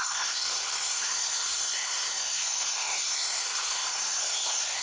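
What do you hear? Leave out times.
Nature ambience: insects chirping in a steady, fast-pulsing high chorus.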